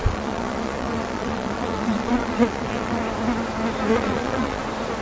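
A flying insect buzzing close by: a steady hum that wavers in pitch and stops about four and a half seconds in. A brief low thump sounds near the start.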